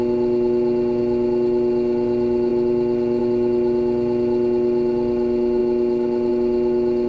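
Electric pottery wheel running at a steady speed, a steady electrical motor hum, while wet clay is pulled up between the hands.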